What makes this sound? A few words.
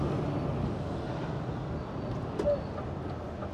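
truck engine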